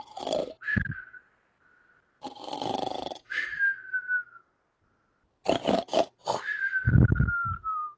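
Comic mock snoring, three times: snorting breaths, each followed by a high whistle that slides down in pitch. The last whistle is the longest.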